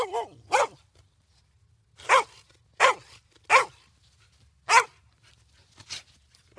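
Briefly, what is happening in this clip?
A dog barking repeatedly.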